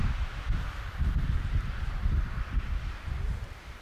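Wind buffeting the camera microphone in uneven gusts, easing off near the end, over a steady hiss.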